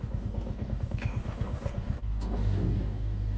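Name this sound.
motorcycle engine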